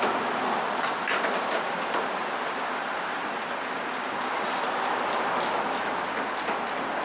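Battery cable clamp being tightened on its post with a hand tool: light, irregular metallic clicks over a steady hiss of shop fan or air-conditioning noise.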